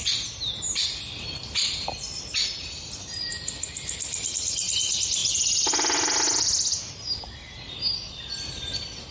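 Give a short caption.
Songbirds singing from a bird video playing on a television: a series of rapid high trills and chirps, one phrase after another.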